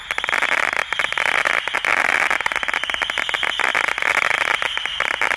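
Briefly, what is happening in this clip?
Orion's Belt 300 single-ignition firework cake firing whistling, crackling missiles.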